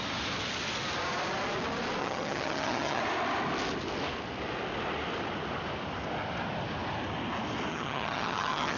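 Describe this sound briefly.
Military jet fighter taking off on afterburner.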